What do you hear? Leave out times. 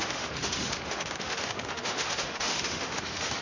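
Strong wind buffeting the microphone: a loud, steady rush with gusty flutter that covers everything else.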